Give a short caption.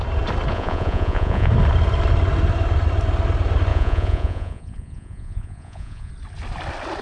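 Motorcycle engine running while riding, with strong wind rushing over the microphone.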